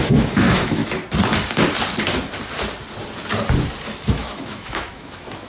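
Large corrugated cardboard box flaps being pulled open and folded back by hand: a series of irregular scrapes and rustles, with a few sharper knocks of cardboard.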